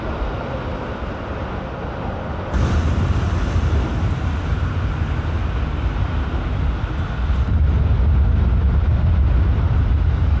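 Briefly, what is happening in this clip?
Twin-engine jet airliner on final approach flying low overhead.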